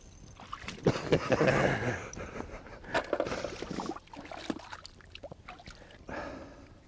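Water splashing and sloshing in an ice-fishing hole as a small brook trout is pulled up through it and handled, with sharp clicks mixed in; loudest about a second in, with smaller splashes later.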